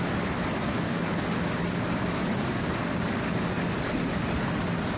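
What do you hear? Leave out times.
Steady outdoor background hiss with a constant high-pitched band and a faint low hum.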